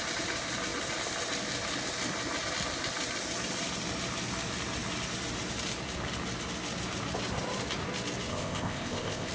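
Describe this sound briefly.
Steady hiss and hum of a twin-wire submerged arc welding rig running on a column-and-boom, its two heads drawing over 500 amps each, with a couple of faint clicks.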